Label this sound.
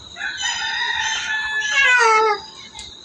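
cat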